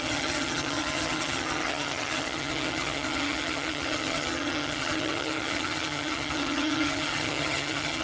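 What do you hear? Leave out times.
Large CNC router running: a steady hum under a constant rushing machine noise.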